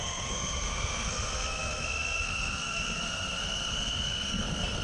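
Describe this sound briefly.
Radio-controlled buggy heard from its own onboard camera.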